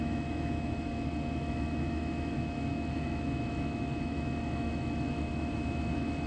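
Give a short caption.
Steady jet noise inside the cabin of a Boeing 737-800 climbing after takeoff, heard from a window seat by the engine: the CFM56-7B turbofans' low rumble with a few steady whining tones above it, and a low hum that fades in and out.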